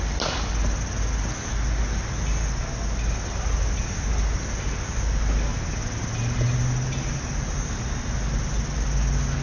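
A cricket bat strikes a ball once with a sharp crack about half a second in, over a steady outdoor background hiss.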